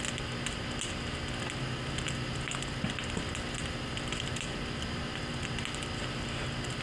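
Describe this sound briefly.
Burning firewood crackling, with frequent sharp snaps and pops at irregular intervals over a steady hiss.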